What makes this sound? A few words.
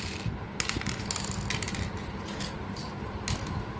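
cowrie shells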